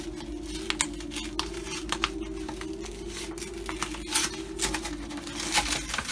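Paper wrapping being handled and torn open by hand, in scattered rustles, scratches and small clicks. A faint steady hum runs underneath and stops shortly before the end.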